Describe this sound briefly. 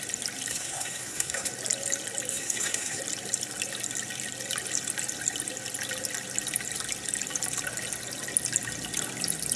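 Aquarium water bubbling and trickling steadily from an air stone and filter, a continuous fizzing splash with a faint low hum underneath.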